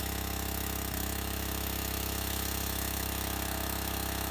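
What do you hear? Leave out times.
Tractor engine running steadily while working a boom sprayer across a maize field.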